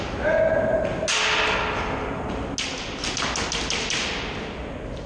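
Airsoft guns firing in a large echoing hall: a sharp crack about a second in that rings on in the room, then a quick string of about half a dozen sharp snaps a little past the middle.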